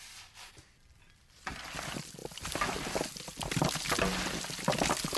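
Hands kneading raw chicken wing pieces in a wet red chili-and-spice marinade: a dense run of moist squelches and clicks that starts about one and a half seconds in and grows louder.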